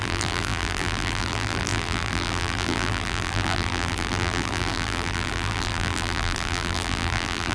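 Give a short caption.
Steady rain falling, an even hiss with scattered individual drops ticking, over a steady low rumble.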